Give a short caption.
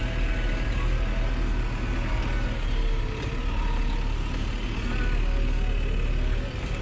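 New Holland tractor's diesel engine running steadily under load, its pitch rising and falling as the revs change while the bales are loaded.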